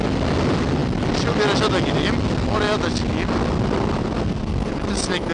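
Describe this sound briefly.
Suzuki GSX-S1000's inline-four engine running under way at road speed, mixed with heavy wind rush on the microphone.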